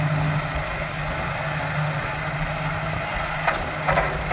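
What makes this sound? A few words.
tractor engine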